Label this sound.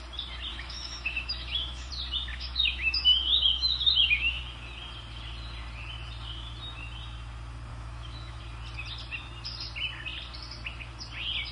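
songbird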